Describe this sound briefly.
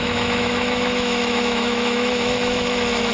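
Electric motors and propellers of a camera drone hovering, heard through its onboard camera: a steady hum over a rushing noise.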